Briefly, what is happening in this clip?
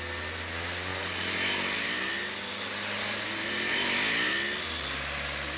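Car engine accelerating, its pitch climbing again and again as it revs up through the gears, over a steady low hum.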